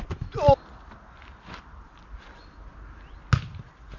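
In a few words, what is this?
football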